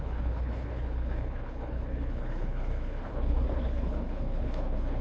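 Steady low rumble of a charter boat's engine running on an offshore trip, with a couple of faint clicks near the end.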